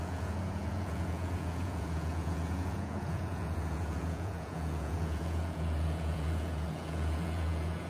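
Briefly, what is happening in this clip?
Heavy diesel tractor engine running with a deep, steady drone.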